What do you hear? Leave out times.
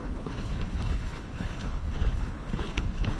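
Footsteps of someone walking on a concrete sidewalk: quiet, regular shoe steps at a steady walking pace over faint outdoor background.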